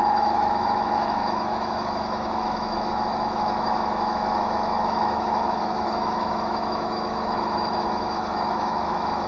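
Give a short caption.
Einhell TC-SB 200/1 benchtop bandsaw running with a steady motor hum.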